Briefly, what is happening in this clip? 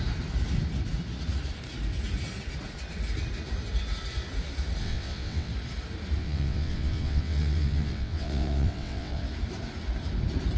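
Freight train boxcars rolling past: a steady low rumble of steel wheels on rail, with occasional clacks.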